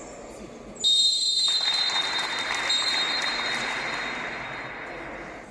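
A long, shrill, steady tone over a hiss. It starts suddenly about half a second in and slowly fades out near the end.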